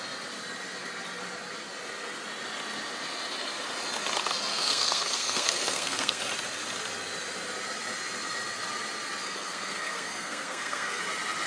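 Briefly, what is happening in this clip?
Model railway trains running on the track: a steady hum of small electric motors and wheels rolling on the rails.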